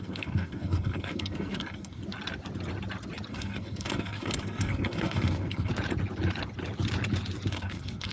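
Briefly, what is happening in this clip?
Rolling noise of a bicycle ride: a steady low rumble.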